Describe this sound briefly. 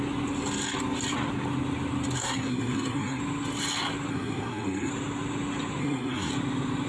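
Diesel engine of an XCMG truck crane running steadily at low revs.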